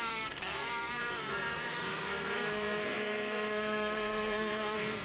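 Youth racing quad's small engine at full race throttle, heard close from the onboard camera: its pitch climbs over the first second or two, then holds a steady high note along the straight and breaks off just before the end as the throttle comes off.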